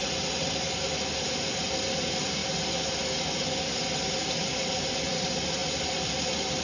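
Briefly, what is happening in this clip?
Kitchen faucet running steadily, its stream splashing onto wet hair and hands and into a stainless steel sink as the hair is rinsed.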